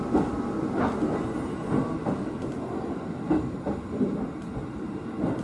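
Interior running noise of a JR East E233 series electric train: a steady rumble with wheels knocking over rail joints, the knocks strongest near the start. The noise eases gradually as the train slows on its approach to the terminus.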